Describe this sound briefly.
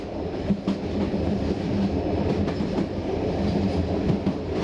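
Passenger train running along the track, heard from the rear of the train: a steady, loud rumble of wheels on rail with scattered clicks and knocks as the wheels pass over rail joints.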